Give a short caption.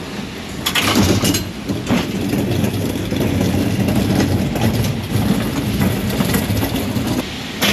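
Mercedes Econic refuse truck's diesel engine running with the Geesink rear-loader's hydraulics working, as the bin lift tips an 1100-litre wheeled bin into the hopper. A few sharp clanks of the metal bin and lift come over the steady machinery hum.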